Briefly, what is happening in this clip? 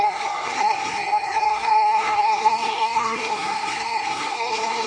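Zip line trolley pulleys whining along the steel cable as a rider crosses: a steady two-note whistle that wavers only slightly in pitch, with a few short faint chirps over it.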